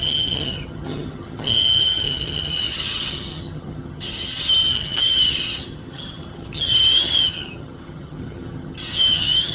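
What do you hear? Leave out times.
A fledgling oriental magpie-robin calls over and over.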